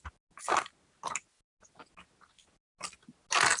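Clay and its plastic wrapping being handled: four brief, soft crinkly rustles with near silence between, the last one near the end the loudest.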